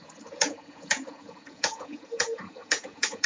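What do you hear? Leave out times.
Motorised drawing arm's stepper motors driving its stylus across a TactiPad drawing board: a run of sharp, irregular clicks over a faint motor whine.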